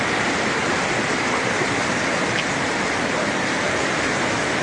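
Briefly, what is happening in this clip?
Muddy floodwater rushing down a village road in a steady torrent. It is a small stream, swollen by days of continuous rain, that was blocked at a bridge and now runs along the road.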